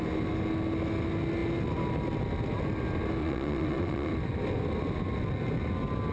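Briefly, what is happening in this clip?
Onboard sound of a Thunder Roadster open-cockpit race car at racing speed. The engine note climbs and drops again several times as the car accelerates, shifts and slows for corners, over heavy wind and road noise.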